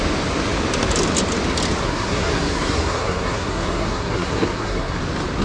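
Steady rush of a rocky mountain river's whitewater, with a single dull knock about five and a half seconds in.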